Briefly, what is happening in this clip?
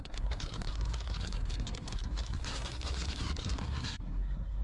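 Car on the road in a thunderstorm: a steady low rumble of road and wind.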